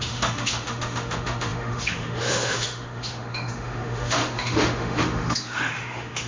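Metal chopsticks clicking against bowls as ramen noodles are picked up and slurped: a string of light clicks with a few longer slurps.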